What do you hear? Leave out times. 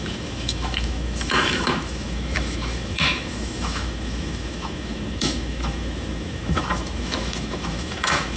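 Snap-action contacts of an ME-8111 plunger limit switch clicking as its plunger is pressed and released by hand.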